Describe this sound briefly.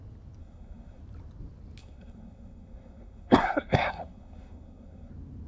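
A man clearing his throat.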